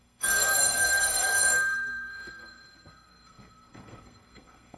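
Telephone bell ringing once. The ring starts suddenly about half a second in, lasts about a second and a half, then dies away.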